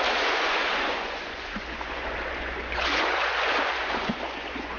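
A steady rushing noise that eases off and then swells again about three seconds in.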